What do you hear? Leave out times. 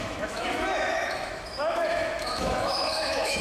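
A basketball bouncing on a hardwood gym floor as it is dribbled, under men's voices calling out, echoing in a large hall.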